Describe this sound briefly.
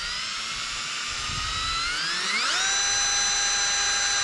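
Power drill run in two long bursts.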